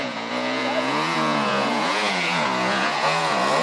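Enduro motorcycle engine revving hard in repeated bursts, its pitch rising and falling several times, as the bike struggles for grip climbing a deep muddy rut.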